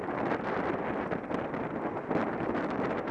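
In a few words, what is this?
wind noise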